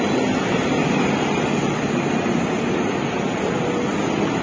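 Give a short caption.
Steady din of heavy road traffic: many motorcycles and cars passing, their engines running together.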